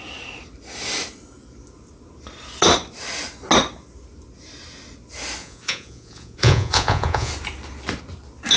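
A ladle knocking and scraping against a cooking pot and a bowl as chili is served, in scattered clinks and knocks. The sharpest come about two and a half and three and a half seconds in, and a denser run of scraping comes around seven seconds.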